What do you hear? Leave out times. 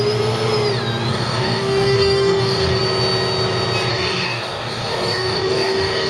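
Enerpat AMB T250 hydraulic metal baler compressing mattress springs: its hydraulic power unit hums steadily under load.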